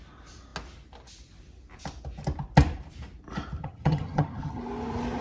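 A power cord rattles and a plug clicks into a wall outlet. About four seconds in, a food dehydrator's fan motor starts, with a steady hum and a faint rising whine as it spins up.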